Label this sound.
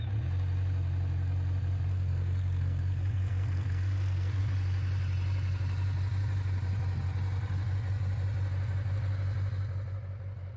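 motorcycle engine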